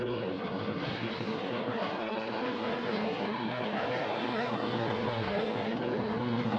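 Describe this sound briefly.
Engines of several propeller fighter planes flying low overhead in formation: a loud, steady, droning engine noise.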